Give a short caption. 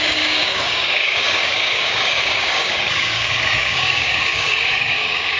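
A 1/16 scale RC tank's electric drive gearboxes and metal tracks running, giving a steady, dense mechanical rattle and whir as it drives.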